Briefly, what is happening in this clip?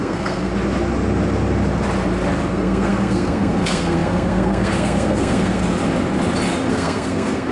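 Heuliez GX 137 city bus standing with its engine idling: a steady hum with a couple of held low tones.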